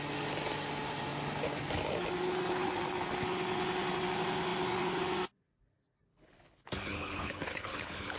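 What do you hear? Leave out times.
Electric hand mixer running steadily, its beaters whipping cream with stabiliser in a plastic measuring jug.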